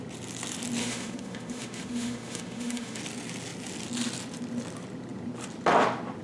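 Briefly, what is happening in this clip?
Crinkling plastic bag and handling of a cardboard box while a small Bluetooth speaker is unpacked.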